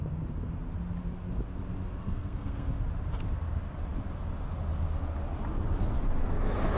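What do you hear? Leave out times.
Street traffic.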